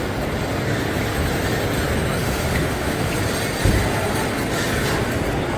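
Steady hubbub of a crowded exhibition hall: distant indistinct chatter over a low, even rumble, with a brief low thump about three and a half seconds in.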